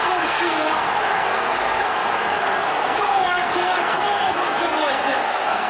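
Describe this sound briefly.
Football stadium crowd cheering a goal: a loud, steady roar of many voices, with individual shouts rising above it.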